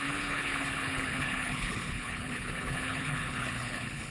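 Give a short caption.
Motorcycle engine running on the move, its pitch rising and falling as the throttle opens and closes, under a steady rush of wind on the microphone.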